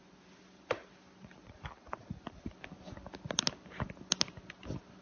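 Handling noise from a phone being held and adjusted close to its microphone: a string of irregular clicks and taps, a sharp one about a second in and a denser cluster in the second half.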